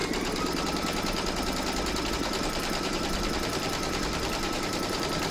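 Computerised embroidery machine stitching a placement outline: a fast, even needle clatter over the motor's hum. The motor's whine rises briefly at the start, then holds a steady pitch.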